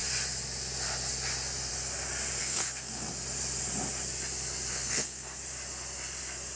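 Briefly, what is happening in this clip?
Tata Hitachi drill rig running with a steady engine drone while compressed air blows out of it in a loud, steady hiss.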